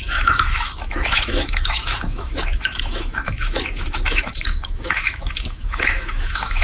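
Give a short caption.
Baby macaque biting and chewing pieces of soft fruit: irregular wet chewing, small smacks and clicks.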